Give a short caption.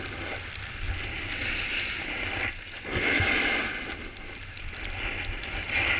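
Snowboard edges scraping across packed snow while carving turns.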